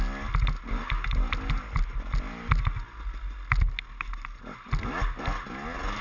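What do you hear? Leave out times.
KTM enduro motorcycle engine revving up and down as it is ridden hard over rough ground.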